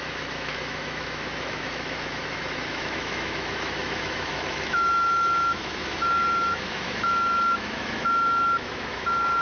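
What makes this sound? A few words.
backup alarm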